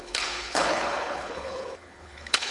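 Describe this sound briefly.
Skateboard flatground flip tricks on a concrete floor: sharp cracks of the tail popping and the wheels slapping down on landing, three pop-and-land pairs in all, with the rumble of the wheels rolling in between.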